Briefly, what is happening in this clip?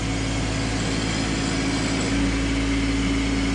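A Kubota LX2610 compact tractor's three-cylinder diesel engine running steadily while the tractor grades dirt with its box blade.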